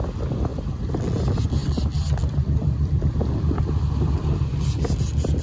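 Wind buffeting the microphone on an open boat: a loud, steady low rumble with a few faint clicks.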